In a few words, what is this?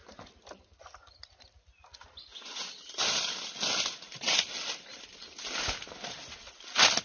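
dry leaves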